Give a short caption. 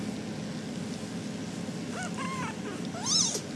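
Young RagaMuffin kittens, about four and a half weeks old, mewing: three short, high calls that bend in pitch.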